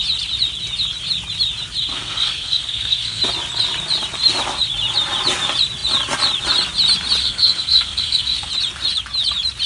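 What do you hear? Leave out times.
A crowd of day-old ducklings peeping.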